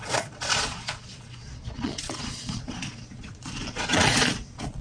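Biting and tearing into a crusty baguette, then chewing the mouthful: a series of short, faint crackly crunches of the crust, the loudest just after four seconds in.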